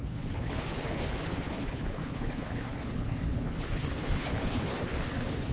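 Atlantic surf breaking and washing up a sand-and-pebble beach, a continuous wash that swells twice, about half a second in and again about three and a half seconds in. Wind buffets the microphone as a low rumble underneath.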